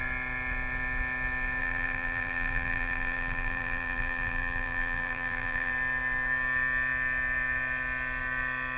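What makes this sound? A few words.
vacuum pump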